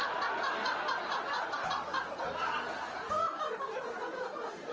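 Several people laughing and snickering together in a quick, choppy run of laughs.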